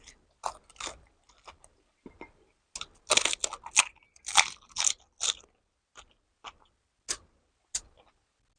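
Crisp pani puri shells crunching as they are bitten and chewed. The crunches come thickest from about two and a half to five and a half seconds in, with scattered single crackles before and after.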